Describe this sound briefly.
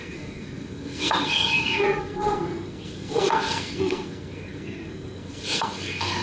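Chef's knife slicing a halved orange on a wooden cutting board.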